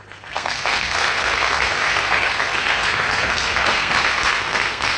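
Audience applauding at the end of a speech. It swells within the first second to steady, dense clapping.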